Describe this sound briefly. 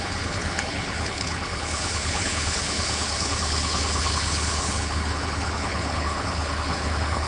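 Steady hum and drone of running shop machinery.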